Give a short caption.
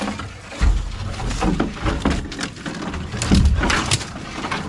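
Footsteps and rustling brush on a rocky portage trail under someone carrying a canoe overhead.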